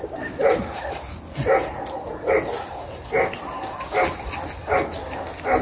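Cane Corso puppy barking faintly in short, repeated yaps, about one a second.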